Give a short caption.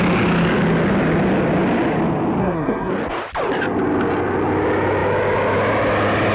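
Piston-engined aircraft flying low overhead, most likely Bristol Blenheim bombers with their Bristol Mercury radial engines, in a steady loud drone.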